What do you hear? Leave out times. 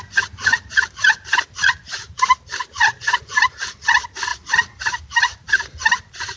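Bow drill fire-lighting.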